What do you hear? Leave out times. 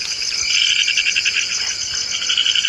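Night chorus of crickets trilling steadily, high and continuous.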